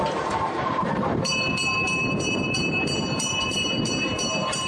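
A temple bell rung rapidly and evenly, about four strikes a second, starting about one and a half seconds in, during the lamp offering (arati), over a steady murmur of the crowd.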